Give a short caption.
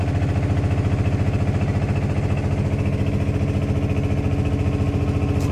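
Engine idling steadily with an even, fast pulse.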